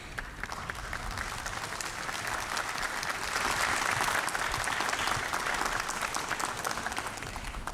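Large crowd applauding, swelling to its loudest about halfway through and dying away near the end.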